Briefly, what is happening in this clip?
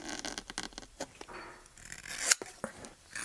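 Scissors snipping a thin white paper template.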